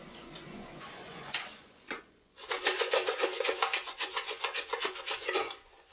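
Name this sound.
air fryer basket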